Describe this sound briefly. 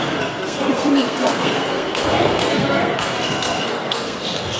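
Table tennis play: the celluloid-type plastic ball clicking sharply on bats and table in repeated rallies, over a steady murmur of voices in a large hall.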